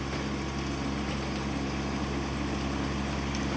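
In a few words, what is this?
tractor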